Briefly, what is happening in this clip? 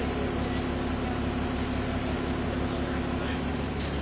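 Dennis Trident 2 double-decker bus's diesel engine and drivetrain heard from inside the passenger saloon, running steadily as the bus drives along.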